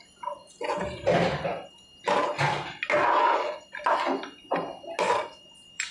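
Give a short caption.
A spoon stirring thick gravy in a cooking pot, mixing in freshly added ground spices.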